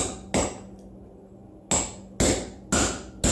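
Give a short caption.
Hammer striking a steel rod held in an anchor hole in a concrete floor.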